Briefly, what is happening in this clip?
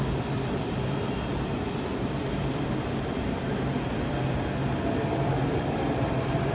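Los Angeles Metro light rail train running slowly past the platform: a steady motor hum over rolling noise.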